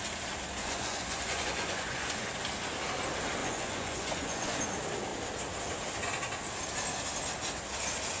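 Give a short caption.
Freight train of autorack cars rolling past at close range: a steady rumble and clatter of steel wheels on the rails, with a thin high wheel squeal.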